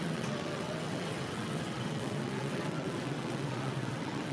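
Steady city street ambience: motor traffic, including motorbikes, running past on the road beside the walkway.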